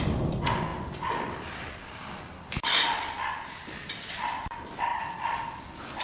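Mason's trowel scraping mortar and knocking on brick, with one sharp knock about two and a half seconds in. A run of short, repeated yelps sounds in the background throughout.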